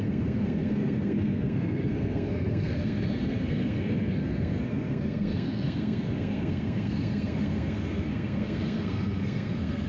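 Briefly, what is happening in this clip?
Freight cars of a Union Pacific manifest train, mostly covered hoppers with some tank cars, rolling past with a steady rumble of steel wheels on rail.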